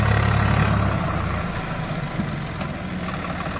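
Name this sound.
tractor engine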